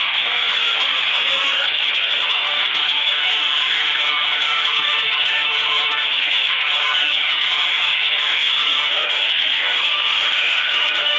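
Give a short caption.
Tesla coil discharge buzzing loudly as a steady, harsh droning note.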